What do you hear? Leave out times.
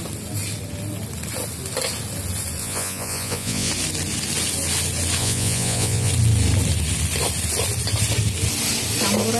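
Fried rice with squid ink sizzling in a wok while a metal spatula stirs and scrapes it, with many short clicks of the spatula against the pan.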